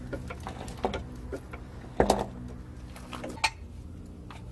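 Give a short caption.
Hydraulic floor jack being pumped to lift a car.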